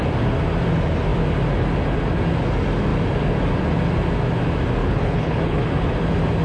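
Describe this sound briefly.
Ship's engine room machinery running: a loud, steady drone with a strong low rumble that does not change.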